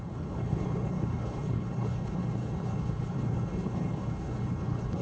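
Steady low drone of a semi-truck's diesel engine, heard from inside the cab. A few spoken words come in near the end.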